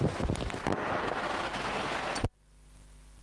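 Noisy classroom commotion with many sharp knocks and clatters. It cuts off suddenly about two seconds in, leaving only a faint steady electrical hum.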